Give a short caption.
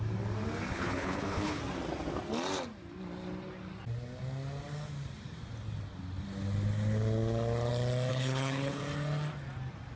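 A series of sports cars accelerating hard past one after another, each engine revving up in rising sweeps of pitch and falling away.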